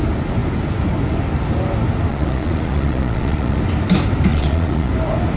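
Steady low rumble of the ambient noise aboard a boat on the open sea, with a single sharp knock about three-quarters of the way through.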